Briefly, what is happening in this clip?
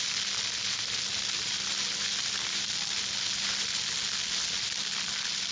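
Splash-pad fountain jets spraying: a steady, even hiss of water, with a faint steady hum underneath.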